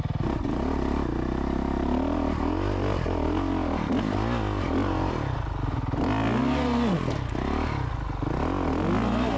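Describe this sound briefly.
Dirt bike engine revving up and down as it is ridden up a rocky trail, its pitch rising and falling again and again with the throttle.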